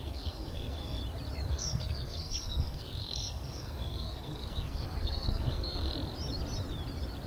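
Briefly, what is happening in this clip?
Birds singing: many short, high chirps and trills from several birds, over a steady low rumble.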